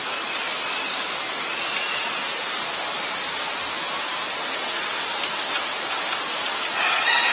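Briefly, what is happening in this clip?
Steady outdoor hiss.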